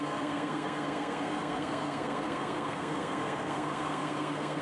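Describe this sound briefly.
Polamco engine lathe running under power: a steady hum of the motor and gearing.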